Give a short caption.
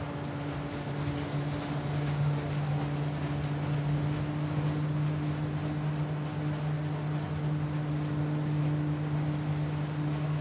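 River ferry's engine running steadily under way, a low even drone with a hum, over the rush of its prop wash.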